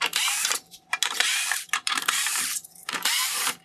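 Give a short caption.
T20 Torx screws being driven out of a 2016–2019 GMC Sierra LED headlight's chrome bezel.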